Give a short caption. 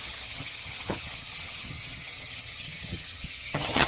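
Steak and tortilla frying in a skillet on a portable butane camp stove: a steady high sizzle.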